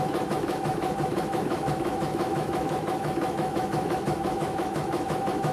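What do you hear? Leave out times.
CNY portable computerized embroidery machine stitching a design: the needle runs at a fast, even stitch rate while the hoop carriage steps the fabric, a steady mechanical chatter with a constant hum that does not pause.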